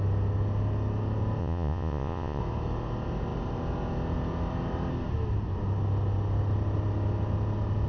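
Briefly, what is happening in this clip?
A classic Porsche 911's air-cooled flat-six engine is driven hard on track, heard from inside the cabin. It makes a loud, steady drone.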